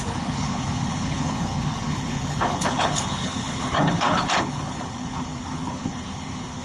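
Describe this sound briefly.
Heavy construction machine's diesel engine running steadily.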